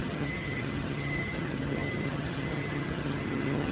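A vehicle's reversing alarm beeping: one steady high beep repeating evenly, about three beeps every two seconds, fading near the end, over a low steady rumble.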